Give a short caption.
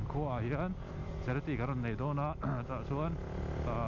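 Sport motorcycle's engine running steadily while riding, heard from the rider's position, with a person talking over it almost throughout.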